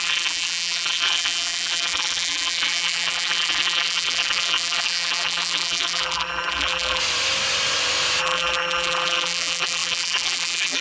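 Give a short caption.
Pipe bending machine running as it bends a steel tube.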